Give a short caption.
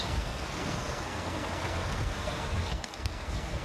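Street traffic.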